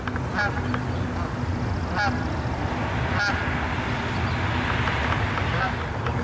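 Bird calling: four short, sharp calls spaced a second or more apart, over a steady low rumble.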